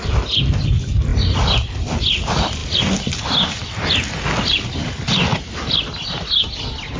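A bird calls over and over, faintly, with short chirps that fall in pitch, about one every half to two-thirds of a second. Under it is a soft rustle of dry soil being pushed over seed holes by hand.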